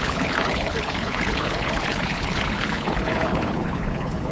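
Water pouring and splashing steadily, with a patter of small drips; the hiss thins out near the end.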